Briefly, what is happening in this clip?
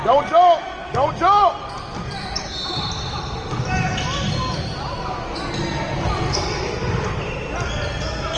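Basketball game on a hardwood gym floor: a ball dribbling, sneakers squeaking.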